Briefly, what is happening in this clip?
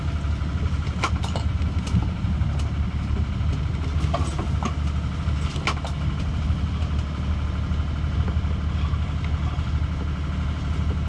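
Wind and rough sea rushing around a small sailing yacht over a steady low drone, with a few sharp knocks scattered through.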